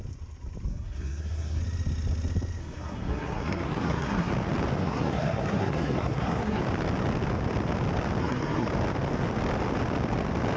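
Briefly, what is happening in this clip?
Adventure motorcycle riding along.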